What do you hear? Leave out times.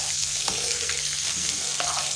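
Small dried omena fish and onions sizzling in plenty of hot oil in a frying pan, with a metal spoon clicking and scraping against the pan as they are stirred.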